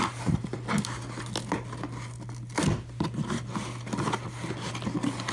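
A box being worked open by hand: scattered tearing, crinkling and scraping of packaging, with two sharp, louder snaps, one about two and a half seconds in and one near the end as it comes open.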